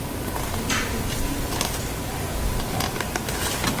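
Tarot cards being handled and laid onto a stack in a cardboard box: a few soft slides and light taps, with a low rumble underneath.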